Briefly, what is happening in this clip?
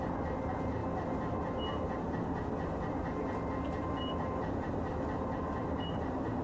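Hankai Tramway Type 351 tram, car Mo 354, running, heard from on board: the steady hum and rumble of its nose-suspended traction motors and gearing, with wheels on the rails.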